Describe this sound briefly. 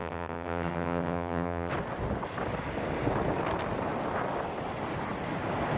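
Wind buffeting the microphone of a phone held out of a moving car's window, over the rush of tyres on the road: a loud, unsteady roar of noise with no distinct tones.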